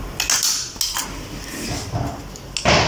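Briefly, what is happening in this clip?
Caulking gun clicking and knocking as it is handled while pressing silicone sealant into a tile expansion joint.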